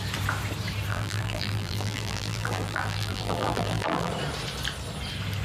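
Eating sounds: soup spooned from a pot and slurped, with short clicks of spoons on plates and the pot, over a steady low hum. A spoon dipping into the pot gives a louder scrape and clink about four seconds in.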